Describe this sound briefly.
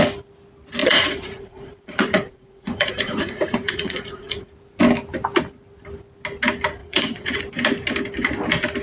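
Irregular clicks, taps and small knocks from hands working a plastic modular switch-and-socket board: wires are pushed into its terminals and the terminal screws are turned with a small screwdriver. A few louder knocks stand out.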